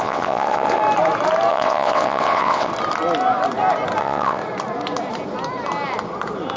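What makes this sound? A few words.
shouting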